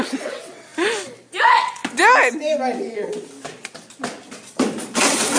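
Young people's voices laughing and whooping after a fall, with a louder, noisier burst of voices near the end.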